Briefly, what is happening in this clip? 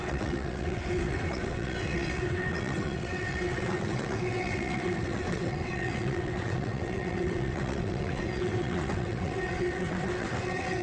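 Intermodal freight cars carrying highway trailers rolling past at steady speed: continuous wheel-on-rail rumble with a steady ringing tone from the wheels and scattered clicks as the wheels pass over the rail joints.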